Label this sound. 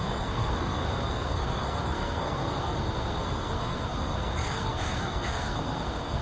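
crow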